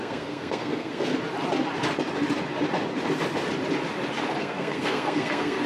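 Wheels of a moving passenger train's coach clattering over rail joints and points, a steady rumble with frequent irregular clicks and clacks, heard close up from the coach's open doorway as the train rolls into a station for its halt.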